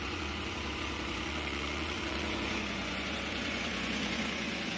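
Farm tractor's diesel engine running steadily at an even pitch as the tractor works through deep mud.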